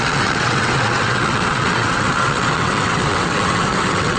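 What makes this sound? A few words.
tractor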